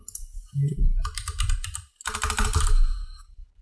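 Typing on a computer keyboard: two quick runs of keystrokes, the second about halfway through.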